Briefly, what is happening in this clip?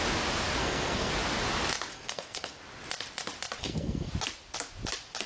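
A Heckler & Koch USP CO2 airsoft pistol fired again and again.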